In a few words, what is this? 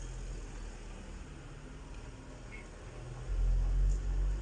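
rumble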